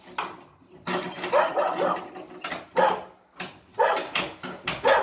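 A key clicks and rattles in the stiff old lock of a heavy wooden church door, with several sharp clicks and knocks. A dog barks and whines in short calls over it.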